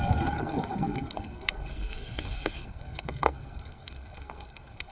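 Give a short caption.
Scuba diver breathing through a regulator, heard underwater.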